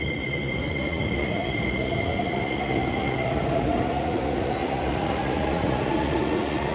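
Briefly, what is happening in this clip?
Keisei electric train pulling out of the station and accelerating past.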